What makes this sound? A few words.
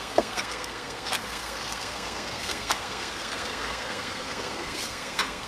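street ambience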